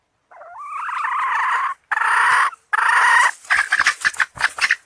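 Chicken squawking in three drawn-out, harsh calls, then breaking into rapid clucking about three and a half seconds in.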